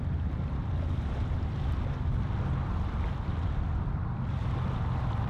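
Motorboat engine running steadily as the boat speeds across open water, over a steady noise of wind and waves.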